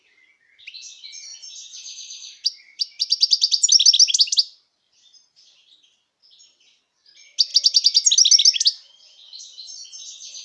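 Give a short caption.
European goldfinch singing.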